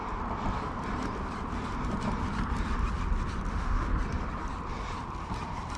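Wind rumbling on the microphone over a steady whir and fine rapid clicking from a fishing reel being cranked against a hooked sturgeon.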